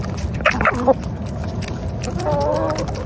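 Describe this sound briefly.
A flock of domestic chickens clucking in short, scattered calls while feeding on mealworms, with a few sharp clicks among the calls.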